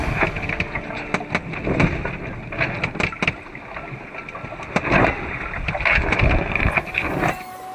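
Wind on the microphone and water noise aboard a small sailboat under way, with many scattered knocks from the boat. A steady tone begins near the end.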